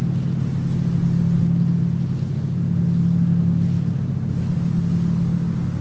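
Large gong on a stand held in a steady low drone, swelling slightly a couple of times, with no separate strikes.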